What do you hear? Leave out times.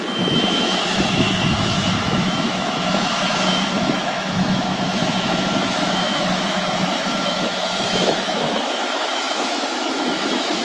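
Airplane engines running steadily with a faint high whine as the aircraft moves across the airfield, with uneven low rumbles of wind on the microphone.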